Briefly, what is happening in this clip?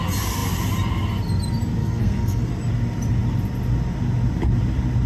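Sydney Trains double-deck electric train slowing to a stop.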